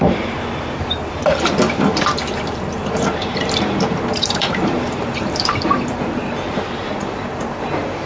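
Water dripping and splashing in a stainless steel sink while a kanna blade is wetted, with hard knocks from a whetstone set down at the start and again, twice in quick succession, near the end, and light clicks between.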